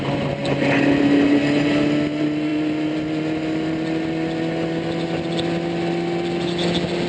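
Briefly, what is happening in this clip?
Ariel Atom's supercharged Honda K24 2.4-litre four-cylinder engine heard from onboard on track.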